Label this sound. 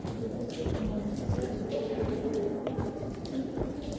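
crowd voices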